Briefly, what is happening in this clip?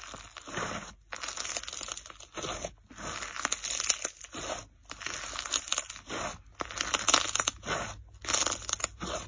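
Snow-packed fizz slime being squeezed, folded and pressed by hand, giving a crunchy, fizzing crackle.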